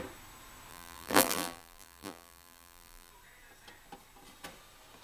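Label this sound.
vending machine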